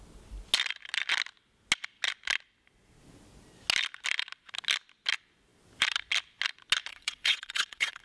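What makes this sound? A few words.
rattling call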